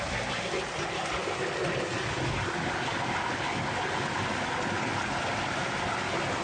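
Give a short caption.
Optical color sorting machine running, with a steady stream of sorted wheat pouring from its outlet chute into a plastic basin.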